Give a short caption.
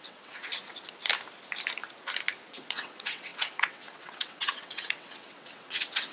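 Tissue-foil origami paper being folded and creased by hand. It crinkles and rustles in an irregular run of crackles with short pauses.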